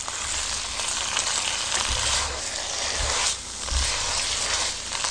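Ramen noodles in sauce sizzling in a hot pot as they are stirred with chopsticks: a steady frying hiss with a few dull low bumps.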